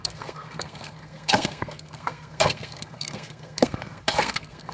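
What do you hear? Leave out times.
Raw chicken feet being tossed and mixed in an aluminium bowl, by hand and with metal tongs.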